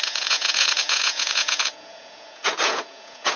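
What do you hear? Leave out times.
Wire-feed MIG welder welding steel tube to a steel plate, in bursts.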